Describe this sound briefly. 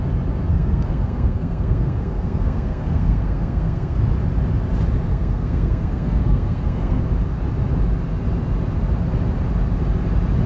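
Cabin noise of a car driving on an expressway: a steady low rumble of tyres on the road and engine.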